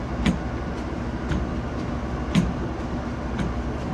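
A steady low background hum with a sharp tick about once a second, four or five ticks in all.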